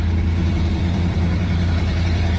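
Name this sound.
car engine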